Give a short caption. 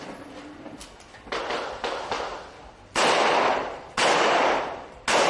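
Revolver shots fired in strings, each with an echoing tail.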